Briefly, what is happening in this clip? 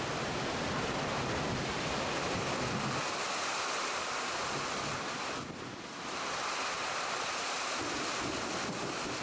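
Heavy rain pouring steadily during a severe thunderstorm.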